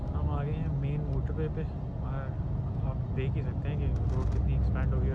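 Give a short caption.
Steady low rumble of a double-decker coach cruising on the motorway, heard from inside the cabin, with people's voices talking over it.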